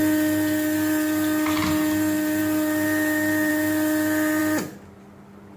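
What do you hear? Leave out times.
The Weller WR3M station's built-in vacuum pump running with a hiss of air as the DSX-80 desoldering iron sucks solder from a circuit-board joint.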